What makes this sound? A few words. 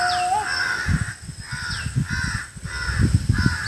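crow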